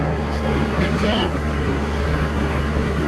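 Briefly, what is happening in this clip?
John Deere 450 crawler loader's engine running steadily while its backhoe hydraulics are worked.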